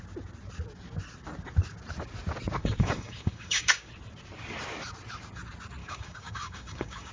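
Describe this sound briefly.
Three-week-old pug puppies moving about, with scattered faint scratching and clicking and a few brief squeaks.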